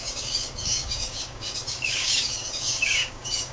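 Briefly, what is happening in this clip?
Sun conure squawking.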